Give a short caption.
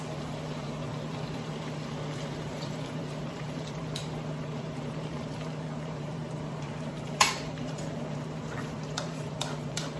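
Squid simmering in vinegar sauce in a wok, bubbling steadily over a low hum.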